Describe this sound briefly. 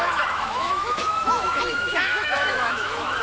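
A siren sounding continuously: a fast warble.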